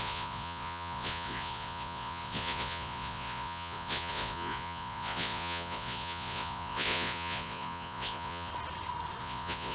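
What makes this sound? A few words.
hoe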